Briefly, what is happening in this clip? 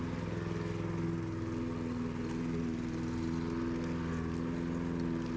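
Petrol walk-behind rotary lawn mower engine running at a steady speed, an even, unchanging engine note.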